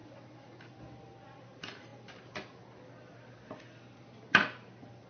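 Four light clicks and knocks as a small plastic bottle and card cut-outs are handled on a tabletop, the sharpest about four and a half seconds in.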